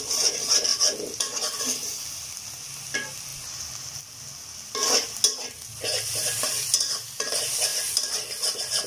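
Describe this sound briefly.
Beaten egg sizzling in hot oil in a wok while a metal spatula scrapes and knocks against the pan, scrambling it in quick irregular strokes.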